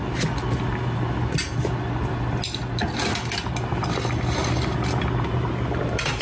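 Irregular light clicks and taps of cookware handling around a pan of cut tomatoes on the stove, over a steady low hum.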